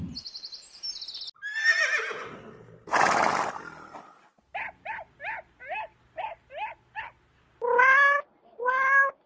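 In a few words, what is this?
horse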